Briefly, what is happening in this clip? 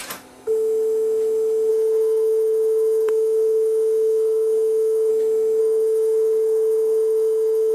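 Technics RS-M275X cassette deck playing a steady 3 kHz test tone from a test tape to check its tape speed after a new cam belt.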